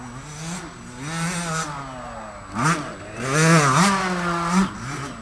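Small KTM two-stroke youth motocross bike ridden over dirt jumps, its engine revving up and down with the throttle; it is loudest from about two and a half to four and a half seconds in.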